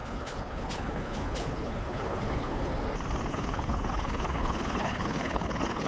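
Bell Boeing V-22 Osprey tiltrotor, its twin turboshaft engines and proprotors giving a steady, dense rush of rotor and engine noise. About halfway through the sound turns brighter and hissier, with a fast pulsing beat.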